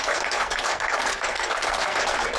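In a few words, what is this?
applause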